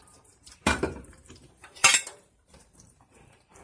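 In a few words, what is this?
draining water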